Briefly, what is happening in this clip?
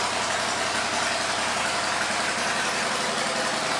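2016 Harley-Davidson Fat Boy S V-twin with Vance & Hines exhaust pipes and a Screamin' Eagle air cleaner being started.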